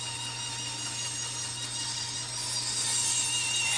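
Bandsaw running and cutting a curve in a wooden board: a steady motor hum under a high whine from the blade. The whine shifts in pitch and grows a little louder near the end.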